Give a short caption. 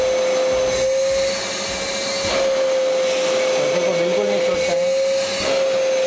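Prestige Typhoon 05 wet-and-dry vacuum cleaner's 1200 W motor running with a steady high whine and rush of air, its hose nozzle drawing at a fabric curtain. The pitch and loudness shift slightly now and then.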